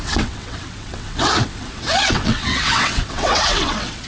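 Zipper on a pram's fabric hood being pulled to open a mesh ventilation panel, heard faintly in three strokes, the last the longest.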